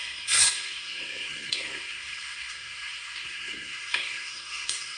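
Hot oil sizzling steadily in an aluminium pressure cooker, with a loud burst of sizzling about half a second in as split chickpeas and black gram dal are tipped into it. A few sharp pops from spluttering mustard seeds follow.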